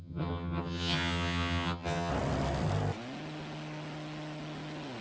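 Type 1130 30 mm Gatling close-in weapon system firing: loud buzzing bursts, then a steadier, quieter buzz that drops in pitch and stops near the end.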